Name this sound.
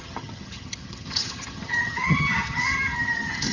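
rooster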